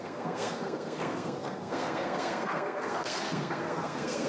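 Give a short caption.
Foosball table in play: the ball and the plastic player figures and rods knocking and thudding, a series of sharp knocks at uneven intervals.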